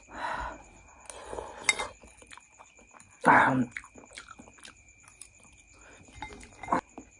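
Close-up mukbang eating sounds: chewing a mouthful of noodles, with scattered sharp clicks and one louder mouth sound about three and a half seconds in.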